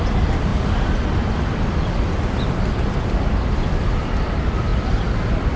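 Steady city traffic rumble from the surrounding streets: a continuous low hum of cars and trucks with no single vehicle standing out.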